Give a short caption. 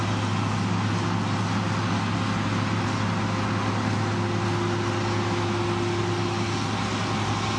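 John Deere combine harvester running steadily while harvesting: a constant low engine hum with a fainter higher tone over it, under an even mechanical rushing noise.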